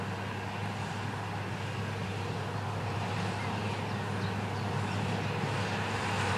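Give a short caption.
Case Puma 150 tractor's diesel engine running at a steady working note while it pulls a New Holland BR7050 round baler through a hay windrow, growing slowly louder as it comes closer.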